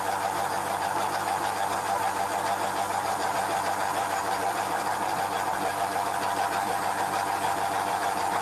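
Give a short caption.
Steady whirring hum of a gyroscope apparatus's motor-driven rotor disc spinning at constant speed.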